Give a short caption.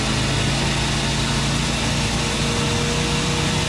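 Sawmill band saw running and cutting lengthwise through a large teak log, a loud, steady mechanical noise of the blade in the wood and its motor.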